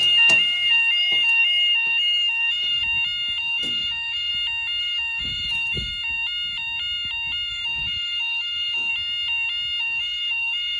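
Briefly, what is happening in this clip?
Level crossing warning alarm sounding steadily, two tones alternating over and over, while the crossing barriers are lowered for an approaching train.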